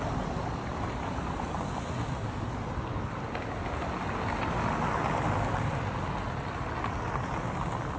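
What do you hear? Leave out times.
City street noise: a steady wash of traffic, with wind buffeting the microphone.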